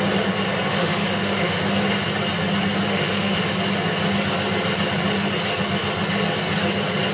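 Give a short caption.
Horizontal metal-cutting bandsaw running steadily, its blade cutting through square metal tube.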